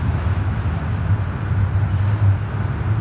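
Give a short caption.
Subway train running between stations, heard from inside the passenger car: a loud, steady low rumble of the train moving along the track.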